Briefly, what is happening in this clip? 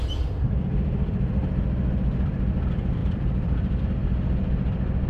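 GE diesel locomotives idling with a steady low rumble.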